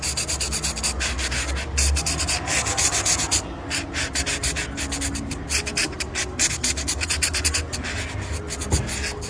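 Felt-tip marker scratching across floor tile in quick, repeated drawing strokes, over a steady low hum. The strokes thin out shortly before the end.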